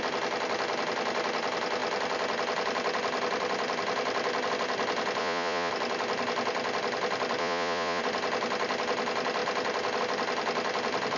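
SWF multi-needle commercial embroidery machine stitching a cap at about 640 stitches a minute: a fast, even rhythm of needle strokes that stays steady throughout.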